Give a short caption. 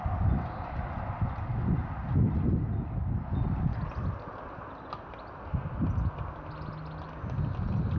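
Gusty wind buffeting the microphone in loud, uneven low rumbles that swell and ease, over a steady rushing sound, with scattered faint light ticks.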